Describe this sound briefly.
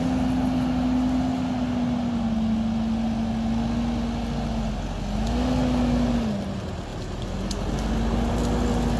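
Fendt 718 Vario tractor's six-cylinder diesel engine running under load while pulling a mounted plough.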